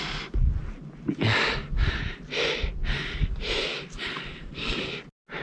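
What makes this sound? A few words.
breathing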